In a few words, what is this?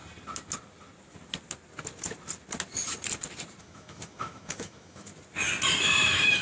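rooster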